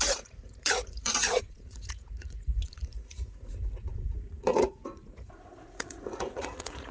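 A metal spatula scraping and stirring fish pieces in a steel wok, with three brief scrapes early on. About four and a half seconds in, a metal lid clanks down onto the wok with a short ring.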